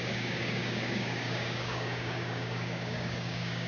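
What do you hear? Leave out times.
Pressure washer running at about 1,000 PSI: a steady motor and pump drone with the hiss of the water jet rinsing an engine bay.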